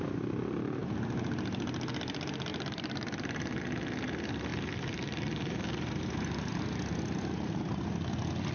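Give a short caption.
Motorcycles and maxi-scooters riding past one after another, their engines revving up and down as each pulls away, so the engine noise never stops.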